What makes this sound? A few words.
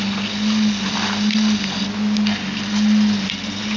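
hum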